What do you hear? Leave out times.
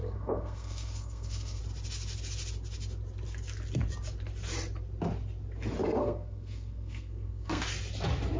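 Hands seasoning and turning a raw whole chicken in a glass roasting dish: soft handling of the wet skin, with about nine scattered knocks and clicks as spice shakers and the bird are set down.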